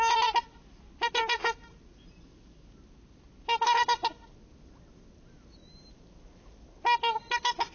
Trumpeter Swans fly land splash loud calls 2pm TTP A 190401
Trumpeter Swans land on water and make distinctive honking calls. Homemade parabolic with EM172s.